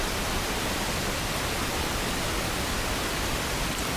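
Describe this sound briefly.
Steady hiss of microphone and recording noise.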